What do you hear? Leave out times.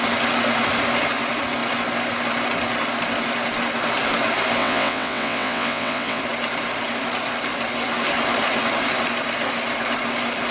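Metal-cutting band saw running, its blade cutting through a metal bar.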